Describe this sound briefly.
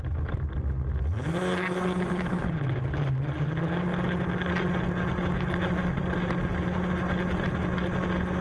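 HPI Baja 5B 1:5 scale RC buggy's two-stroke petrol engine running at high revs with a steady pitch.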